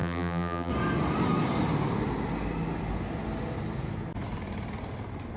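Wicker Man wooden roller coaster train running along its track: a continuous loud rumble and rattle.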